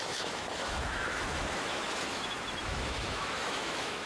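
Steady hiss of falling rain, with low gusts of wind buffeting the microphone at the start, about a second in and again near three seconds.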